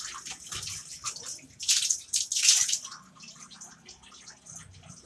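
Water splashing, a run of short splashes that is loudest about two to three seconds in, as the birds' dirty water is dealt with.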